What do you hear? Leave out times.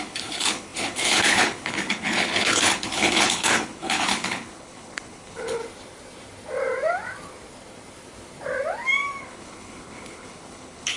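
A small plastic toy is batted and clatters against a wooden floor in quick irregular knocks and scrapes, with a kitten's paws skittering.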